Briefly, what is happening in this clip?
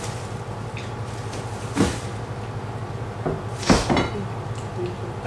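Knocks and bumps from rummaging in a low kitchen cupboard, with the cupboard door being handled, over a steady low hum.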